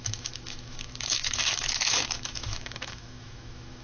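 Foil wrapper of a baseball card pack being torn open and crinkled: a rustling burst about a second in that lasts about a second, with light clicks of cards being handled around it.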